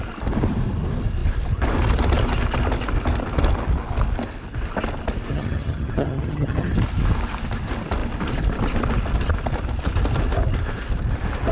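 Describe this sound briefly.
Radon Jab enduro mountain bike descending a dirt trail: tyres rolling over dirt, roots and leaves, with the bike's chain and frame rattling and knocking over the bumps.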